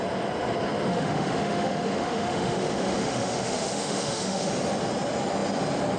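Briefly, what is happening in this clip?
Shinkansen bullet train running past.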